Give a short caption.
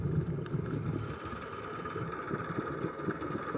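Muffled underwater sound recorded through a submerged camera.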